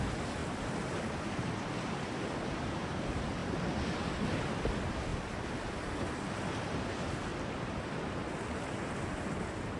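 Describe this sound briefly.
Whitewater rapids rushing loudly and steadily around a kayak.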